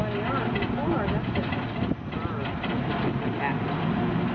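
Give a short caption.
People talking aboard a street cable car, over a steady low hum from the car and its track.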